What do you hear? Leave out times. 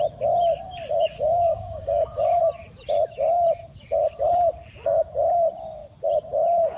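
Spotted doves cooing.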